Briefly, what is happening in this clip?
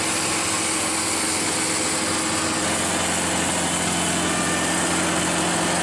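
Engines of road line-marking machines running steadily.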